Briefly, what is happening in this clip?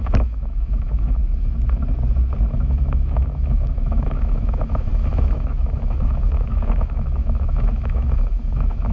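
Arctic Cat Wildcat Sport 700 side-by-side's single-cylinder engine running steadily as it drives through a shallow rocky creek, heard from a camera mounted on the vehicle with wind buffeting the microphone.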